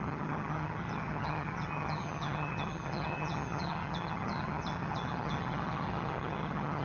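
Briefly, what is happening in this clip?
Outdoor ambience of a steady low rumble of distant traffic, with small birds chirping in short clusters.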